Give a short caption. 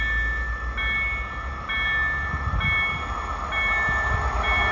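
Level crossing warning bell ringing with an even, rapid ding over a low rumble.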